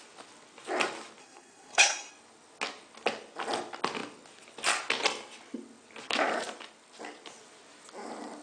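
Yorkshire terrier puppy playing with a rubber chicken squeaky toy: a string of short, irregular growls, yips and wheezy squeaks as it noses and paws the toy, with one sharp high squeak about one and a half seconds in.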